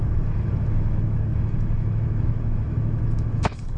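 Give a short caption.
Steady low rumble of a bus in motion, heard from inside the passenger cabin.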